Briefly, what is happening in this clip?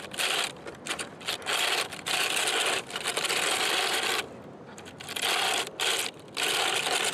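The plastic tracks of a Bruder toy excavator rolling and clattering over a concrete sidewalk, moving in spurts with many short stops.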